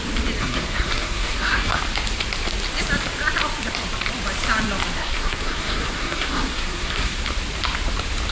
three horse riders passing by on a path in the woods
soundmap nrw - social ambiences and topographic field recordings
Windeck, Germany